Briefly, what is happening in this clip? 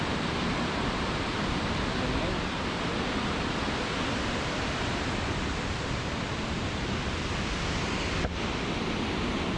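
Burney Falls waterfall pouring into its plunge pool, a steady, dense rush of falling water with no let-up.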